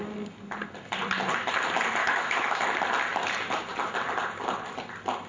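Applause, many hands clapping at once, starting about a second in and dying away near the end.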